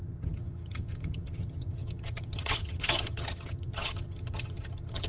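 Foil wrapper of a trading-card pack crinkling and tearing as it is opened, in a string of short rustles through the second half, after a soft thump about half a second in. A steady low hum runs underneath.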